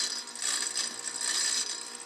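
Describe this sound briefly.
Wet diamond-blade saw grinding through a glass bottle, a loud, steady high-pitched hiss.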